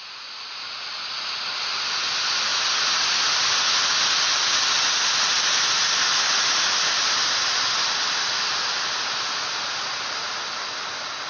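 A steady hiss of noise, like rushing air, fading in, swelling to its loudest about halfway through, then slowly easing off: an atmospheric sound-design effect under the film's opening titles.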